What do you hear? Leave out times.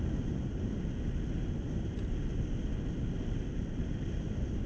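Wind from a paraglider's flight buffeting an action camera's microphone.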